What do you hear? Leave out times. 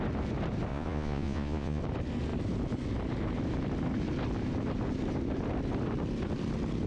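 Steady wind rush on the microphone of a motorcycle riding at road speed, with the bike's engine running underneath; a faint engine hum shows through now and then.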